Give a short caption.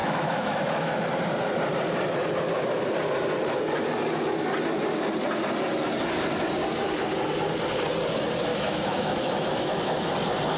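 Steam locomotive's chime whistle sounding two long blasts for a road grade crossing.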